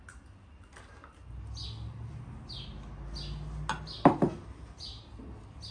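A small bird chirping over and over, short high chirps about twice a second. About four seconds in there are two loud, sharp knocks, as of kitchenware handled on the wooden table.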